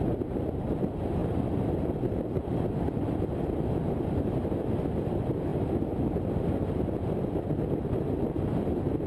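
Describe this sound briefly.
Steady, muffled road and wind noise of a car cruising at highway speed, picked up by a camera mounted on the car's hood.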